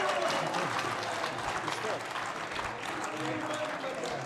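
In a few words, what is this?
applause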